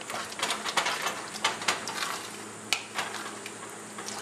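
Wooden spoon stirring grated parmesan and butter into thick, creamy risotto in a stainless steel saucepan, with irregular scrapes and taps against the pot, several a second.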